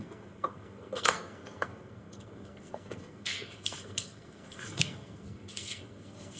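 Cardboard box flaps being opened and the plastic wrapping inside handled: a string of short scrapes and rustles.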